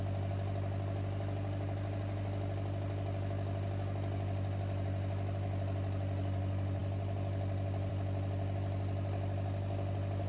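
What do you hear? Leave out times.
Oliver 550 tractor's four-cylinder gasoline engine running steadily and smoothly, on its first run in 30-plus years after a new ignition (plugs, points, condenser) and a rebuilt starter and carburettor.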